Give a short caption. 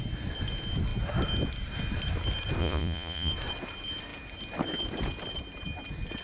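Mountain bike rolling fast down dry, rocky dirt singletrack: tyres on dirt and stones and the bike rattling over bumps, a loud, continuous rumble full of small knocks, with heavy wind rumble on the camera microphone.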